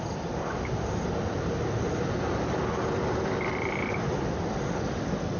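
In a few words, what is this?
frogs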